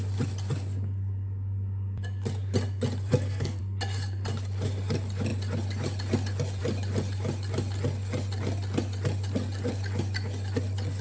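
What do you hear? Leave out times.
Metal wire balloon whisk beating a thick banana, egg and brown-sugar batter in an enamel bowl, with quick repeated clicks and scrapes of the wires against the bowl. This is the stage where the brown sugar is being beaten until it dissolves without clumping. A steady low hum sits underneath.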